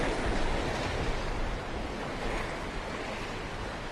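Surf washing against the jetty rocks, with wind rumbling on the microphone.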